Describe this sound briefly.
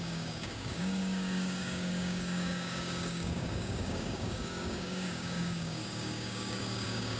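Suzuki GS500's air-cooled parallel-twin engine running under load on the move, its note dipping and climbing again a few times as the throttle changes, under a constant rush of wind and road noise.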